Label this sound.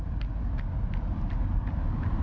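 footsteps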